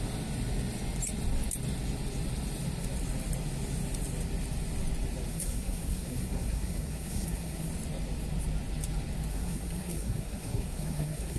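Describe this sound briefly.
Steady low rumble of cabin noise inside an Airbus A321 on the ground after landing.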